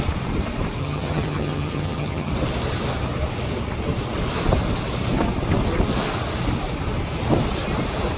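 Wind buffeting the microphone on a moving boat, over the steady hum of the boat's engine and the rush of choppy water.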